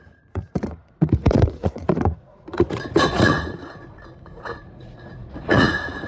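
Cardboard cases of glass beer bottles being lifted and set down on a stack, giving a run of dull thunks with the bottles clinking inside. The biggest knocks come about halfway through and near the end.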